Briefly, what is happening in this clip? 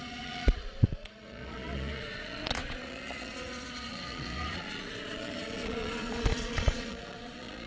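Race car engines running on the circuit, their notes holding steady and gliding slowly in pitch. A few sharp knocks cut in.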